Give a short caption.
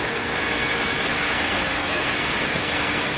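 Jet engines of an MD-10 freighter running on the ground during an engine run-up test.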